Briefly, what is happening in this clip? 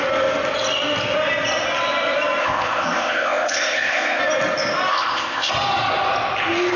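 Basketball game in a gym: the ball bouncing on the court amid players and coaches calling out, echoing in the hall.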